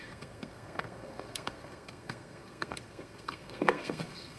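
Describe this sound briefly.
Plastic retaining tabs clicking and snapping as a Volkswagen Jetta's master power window switch pack is pried out of its plastic bezel with a flat blade screwdriver. The clicks are sharp and come singly at irregular intervals, with light scraping of the tool on plastic between them.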